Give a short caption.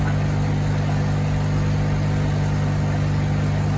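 Aquarium equipment running: a steady low hum with a faint trickle of bubbling water.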